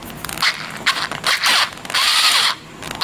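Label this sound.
screwdriver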